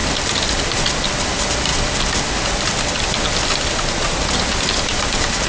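Computer keyboard being typed on: faint, quick, irregular key clicks.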